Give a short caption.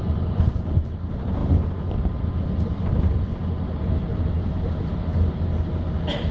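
City bus engine running as the bus drives, heard from inside the passenger cabin, with a few sharp knocks and rattles from the body.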